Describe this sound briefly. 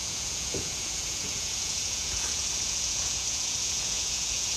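Chorus of insects in the trees.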